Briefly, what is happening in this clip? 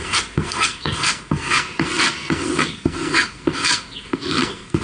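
Torn paper being glued onto a wooden board: a brush scratching and dabbing glue over the paper, paper crinkling and being rubbed flat by hand.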